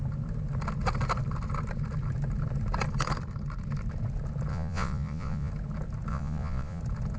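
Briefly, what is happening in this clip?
Steady low rumble of a Schwinn dog bike trailer rolling over pavement behind a bicycle, carried through the trailer into the camera, with an occasional knock and rattle as it goes over bumps.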